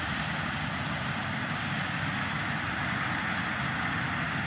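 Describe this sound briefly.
Panesar Crop Tiger combine harvester fitted with a straw management system, running steadily with its engine and threshing machinery working as it cuts rice.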